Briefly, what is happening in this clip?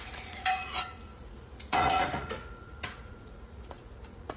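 Fried eggs sizzling in oil in a de Buyer Mineral B carbon steel pan, with a metal fork scraping and tapping against the pan.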